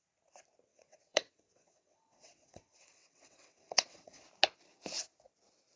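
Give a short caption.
Silicone pop-it fidget ball squeezed by hand, its bubbles popping through with sharp, irregular pops, about ten in all, and a soft rustle of handling between them.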